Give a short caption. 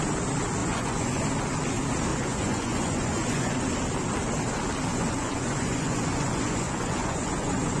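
Rescue helicopter hovering overhead during a winch hoist: steady rotor and turbine noise with a constant high whine, and rotor downwash buffeting the microphone.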